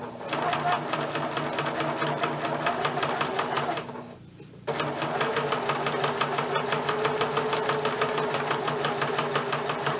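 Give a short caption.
Electric domestic sewing machine running a straight stay stitch through fabric.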